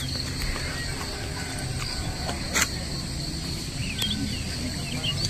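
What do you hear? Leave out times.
Steady high-pitched insect drone, typical of crickets.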